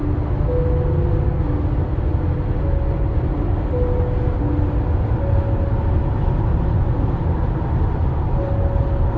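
Highway road noise inside the cabin of a 2022 Tesla Model X cruising on the interstate: a steady low rumble of tyres and wind, with no engine note from the electric drivetrain.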